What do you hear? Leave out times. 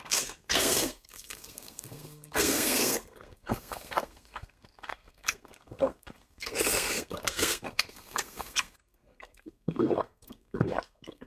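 Close-miked noodle slurping and wet chewing: several long slurps of thick sauced noodles, broken by short smacking chews.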